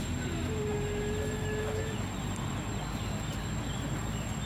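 Outdoor ambience: a steady low rumble with faint short high chirps. One steady held tone sounds for about a second and a half, starting about half a second in.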